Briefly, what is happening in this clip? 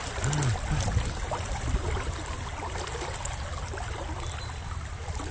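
Swollen spate river rushing and lapping around a wading angler, a steady low rumble of moving water.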